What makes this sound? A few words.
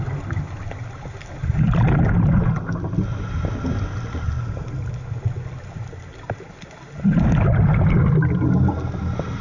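diver bubbles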